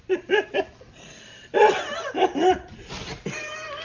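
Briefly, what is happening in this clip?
A man laughing in two bouts of short bursts.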